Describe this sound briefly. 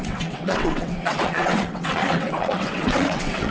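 Scattered light knocks and clicks from someone moving about the cockpit with a handheld camera: footsteps and handling noise, over a faint steady low hum.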